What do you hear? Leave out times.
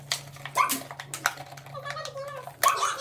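Thin plastic bottle crackling and clicking as a box-cutter blade is worked through its wall to cut a square opening, a rapid irregular series of small clicks.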